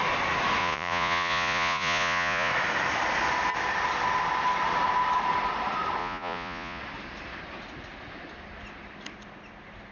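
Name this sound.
train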